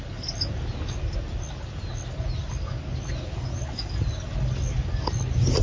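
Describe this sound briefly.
Outdoor forest ambience.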